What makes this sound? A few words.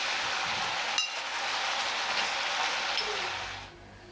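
hiss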